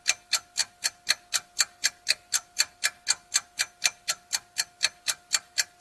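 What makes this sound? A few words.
ticking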